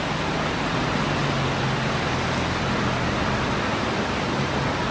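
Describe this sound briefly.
Floodwater running across a paved street, a steady rushing noise.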